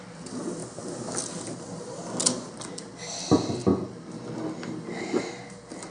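Pen scratching in strokes across paper laid on a plastic drawing board, with a few light knocks about halfway through.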